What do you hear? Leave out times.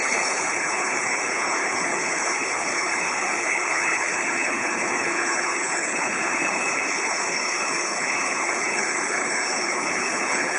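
Boeing 747-400's Rolls-Royce RB211 turbofans during engine start, a whine rising slowly and steadily in pitch over a steady jet roar.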